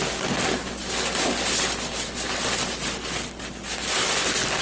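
Rustling of nylon pack fabric and stuff sacks as gear is dug around in and pulled out of a backpack, with a few soft knocks and scuffs.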